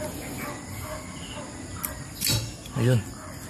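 A single sharp click about two-thirds of the way in as the old wiper blade's clip snaps free of the wiper arm's hook, over low background noise.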